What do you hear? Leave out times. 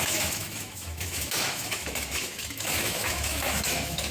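Steel armour clanking and rattling as two armoured fighters grapple at close quarters, with about five sharp metal-on-metal knocks scattered through.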